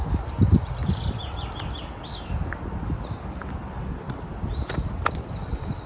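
Footsteps on gravel, irregular low crunches, with birds singing quick phrases of short high chirps throughout.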